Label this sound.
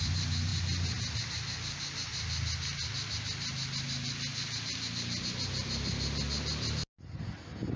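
cicada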